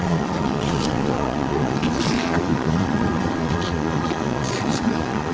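Paper pages of a booklet being turned, a few short rustles over a steady low hum.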